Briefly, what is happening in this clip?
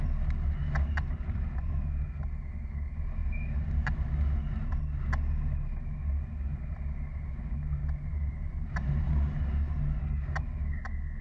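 Wind rushing over the camera microphone during a paraglider flight, a steady heavy rumble, with a faint high whistle that rises and falls and a few scattered clicks.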